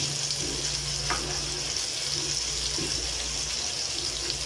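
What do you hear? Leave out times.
Cubed potatoes and carrots frying in hot oil in a pan, a steady sizzle, with scattered clicks and scrapes of a spoon and spatula stirring them.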